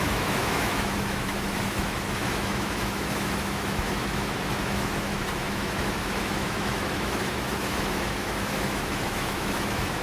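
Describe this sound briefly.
Steady rush of river water pouring over a spillway, a loud, even roar of falling and churning water.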